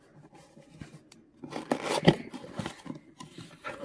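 A cardboard mailer box being opened by hand: a few faint clicks, then a burst of tearing and rustling of cardboard and paper starting about one and a half seconds in, loudest in the middle, as the lid comes open.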